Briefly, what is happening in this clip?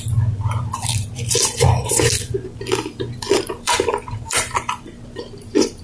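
A person chewing a mouthful of spinach-and-cucumber salad close to the microphone: a string of short, crisp crunches.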